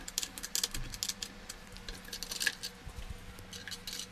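Light metallic clicks and taps of a small metal spanner working on the tricycle's front-fork nuts and bolts as they are tightened, with a sharper click about a second in and another near the end.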